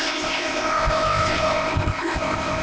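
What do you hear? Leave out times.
AquaCraft MiniMono RC speedboat's electric motor running at speed, a steady high whine, with wind rumbling on the microphone.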